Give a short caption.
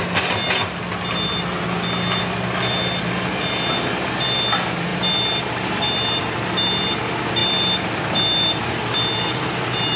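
Reversing alarm on a Hino six-wheel dump truck beeping at an even pace over the truck's running diesel engine.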